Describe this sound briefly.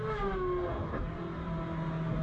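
Ferrari 458 Spider's 4.5-litre V8 running on the move.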